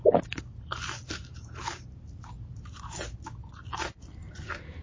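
Crispy fried chicken strip bitten and chewed close to the microphone: a loud crunch at the first bite, then irregular crisp crunches as it is chewed.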